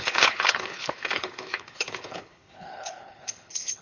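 Hand tools and steel mounting hardware clinking and rattling in quick, irregular taps as a rear lever-type shock absorber is bolted to a 1948 Chevrolet's frame. The taps thin out after about two and a half seconds, with a short scrape and then a few sharper, ringing metal clicks near the end.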